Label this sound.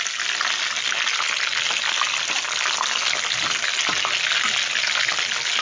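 deep frying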